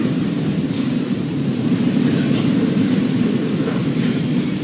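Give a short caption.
Courtroom background: a steady low rumble with a few soft knocks and shuffles scattered through it, the sound of jurors filing out of the jury box.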